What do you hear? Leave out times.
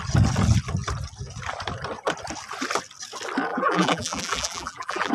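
Seawater splashing and sloshing against the hull of a small wooden boat in irregular surges, with gusts of wind buffeting the microphone.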